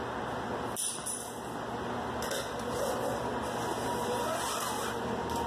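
Steady background hum, with a sharp click about half a second in and a knock about two seconds in.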